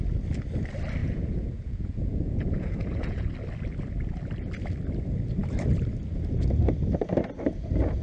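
Wind rumbling on the microphone over water sloshing around a kayak, with scattered splashes and knocks, busiest in the last few seconds, as a hooked bass thrashes at the surface.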